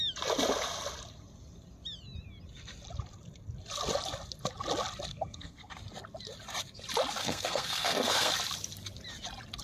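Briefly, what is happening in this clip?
A hooked carp thrashing at the water's surface, splashing in four bursts.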